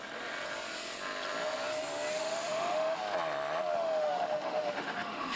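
Small motorcycle engines running as two dirt bikes ride up close. The engine note rises and grows louder, dips briefly about halfway through, then falls away, dropping off sharply near the end.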